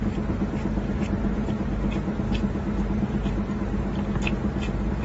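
Close-up chewing of a mouthful of rice and egg, with small wet mouth clicks and smacks coming irregularly, over a steady low hum.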